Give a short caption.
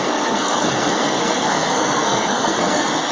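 Small jet engine on a test rig running with a steady high-pitched whine over a rushing noise.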